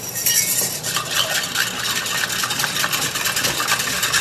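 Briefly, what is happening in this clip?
A metal utensil stirring gelatin powder into hot water in a glass mixing bowl, to dissolve it. It makes a steady, rapid clinking and scraping against the glass.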